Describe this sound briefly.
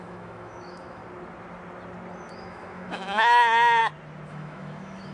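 Katahdin sheep bleating.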